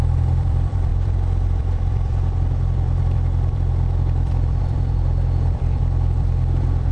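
Single-engine piston propeller plane's engine and propeller running steadily at low power, heard from inside the cockpit as an even, low drone.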